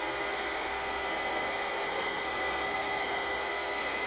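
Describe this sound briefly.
Handheld heat gun blowing a steady rush of hot air with a motor whine, drying a watercolour wash.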